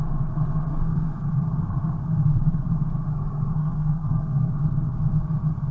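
Car engine drone and tyre noise on a snowy road, heard from inside the cabin: a steady low hum.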